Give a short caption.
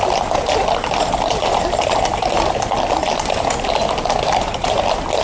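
Hoofbeats of a column of cavalry horses on the road: a dense, continuous clatter of many overlapping clops.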